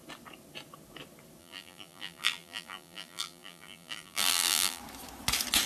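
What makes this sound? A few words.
plastic bag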